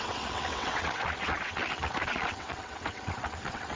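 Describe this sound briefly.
Engine of a small open riverboat running steadily under way, with wind and water rushing past the hull.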